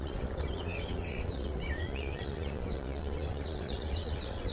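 Many small birds chirping and singing at once, over a steady low rumble of background noise.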